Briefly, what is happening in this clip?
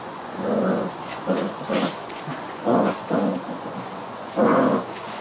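Five-week-old Tibetan mastiff puppies growling and yapping in about six short bursts.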